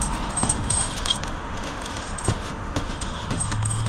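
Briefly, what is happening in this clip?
Metal climbing hardware on a tree climber's harness jingling and clinking in irregular clicks as he works his way up the trunk.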